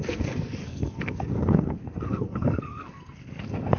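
Water splashing and sloshing against the side of a small fishing boat as a hooked tuna is hauled up alongside on a handline, with wind buffeting the microphone.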